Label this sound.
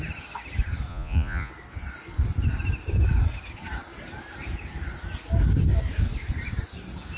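birds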